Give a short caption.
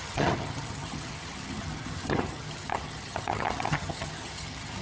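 Aerial fireworks shells bursting: about a dozen booms at irregular intervals.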